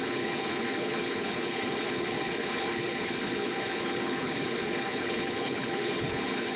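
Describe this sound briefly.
Electric motor-generator unit running at a constant speed: an even machine whine with several steady tones.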